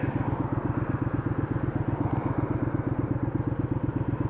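Motorcycle engine idling with a steady, rhythmic low pulse while the bike is stopped at a junction.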